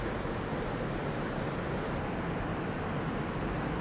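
Steady wind noise rushing on the microphone, with no distinct event.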